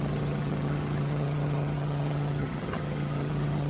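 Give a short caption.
Cub Cadet XT3 garden tractor's engine running at a steady speed while the tractor is driven.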